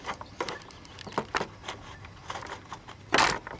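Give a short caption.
Hand-handling noise among plastic corrugated wire loom and hoses in an engine bay: scattered light clicks and rustles.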